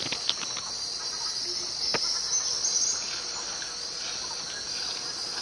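A steady high-pitched chorus of insects chirring, with a few faint clicks and taps, the sharpest about two seconds in.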